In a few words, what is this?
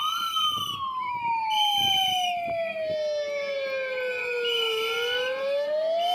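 siren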